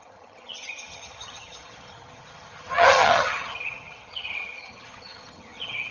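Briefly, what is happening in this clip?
Birds calling with short falling chirps, repeated again and again.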